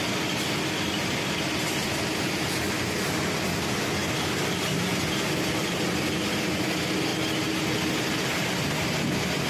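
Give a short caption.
Steady ambient background noise of a busy shopping area: a constant hum and hiss with a faint low drone.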